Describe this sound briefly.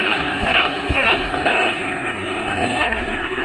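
Shop vac motor running steadily on a homemade upholstery extractor.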